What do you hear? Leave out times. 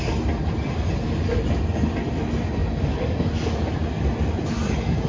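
Freight cars of a manifest train rolling past on the rails with a steady rumble.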